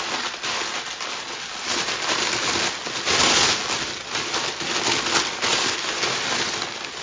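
Holiday gift-wrap paper crinkling and rustling as a soft gift is pulled open by hand, in irregular spurts, loudest about three seconds in.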